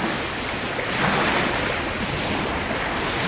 waves of Nida, lagoon soft waves
waves of Nida water sounds